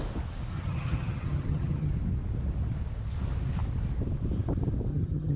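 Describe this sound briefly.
Wind buffeting the microphone over the sea, with water washing and splashing along the boat's hull.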